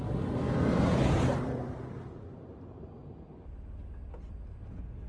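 A Jeep Wrangler drives past on a sandy dirt trail, its engine and tyre noise swelling to a loud peak about a second in and then fading. After that, a quieter steady low engine rumble.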